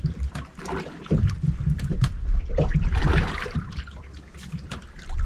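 Water lapping against a small boat's hull, with light clicks and knocks as a fishing reel is wound in. There is a brief splashy rush about three seconds in.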